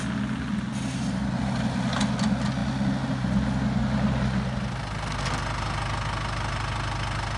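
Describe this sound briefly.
Diesel engines of heavy equipment running, the sound changing abruptly with each cut.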